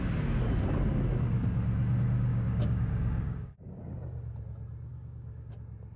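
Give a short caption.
Off-road buggy engine revving hard and unevenly, its pitch climbing and falling again and again as the buggy is driven flat out over rough ground on a timed run.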